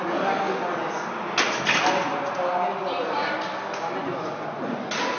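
Heavily loaded barbell, about 405 lb of iron plates, clanking against the steel squat rack as it is set back in its hooks: a couple of sharp metal strokes about one and a half seconds in and again near the end, with gym voices murmuring behind.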